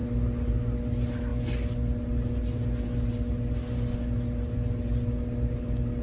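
Steady low hum with a rough low rumble underneath, and a few faint soft brushing noises.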